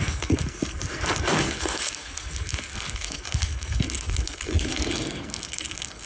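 Cloth Crown Royal bag rustling as a small wire grill grate is slid out of it and handled, with a few light metal clicks and scrapes from the grate.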